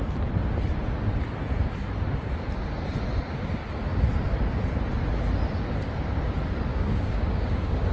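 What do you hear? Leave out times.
A steady low outdoor rumble of city ambience, even in level throughout.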